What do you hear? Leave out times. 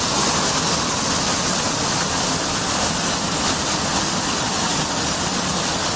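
Wide curtain waterfall pouring over a rock ledge into a churning pool, heard close up: a loud, steady rush of falling water.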